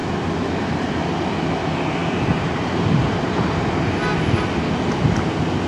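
Jet engines of a four-engine Airbus A340 idling as it taxis, heard as a steady low rumble with a faint hum.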